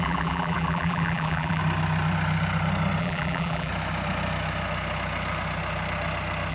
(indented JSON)
{
  "title": "tractor arriving",
  "description": "stafsäter recordings.\nrecorded july, 2008.",
  "latitude": "58.31",
  "longitude": "15.67",
  "altitude": "104",
  "timezone": "GMT+1"
}